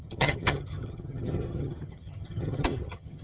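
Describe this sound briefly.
Mk3 Ford Cortina engine running.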